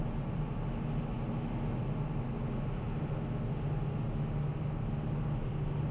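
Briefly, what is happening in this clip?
Diesel engine of a farm harvest machine, combine or grain-cart tractor, running steadily under load, with a constant low hum.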